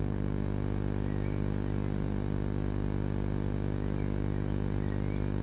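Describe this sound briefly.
Steady electrical hum of many evenly spaced tones from the nest box camera's audio.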